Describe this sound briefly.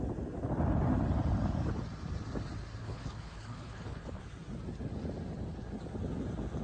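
Wind buffeting the microphone on a moving motorboat, over the low rumble of the boat running through the water.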